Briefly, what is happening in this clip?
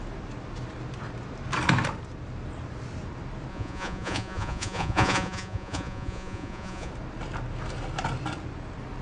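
Metal knocks, clicks and scraping as an old propeller-shaft bearing block is worked loose and lifted off the shaft.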